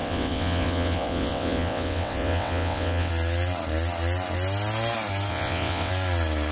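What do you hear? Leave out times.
Petrol two-stroke chainsaw ripping lengthwise along a log, running at high revs with its pitch wavering up and down as the chain bites and frees under load.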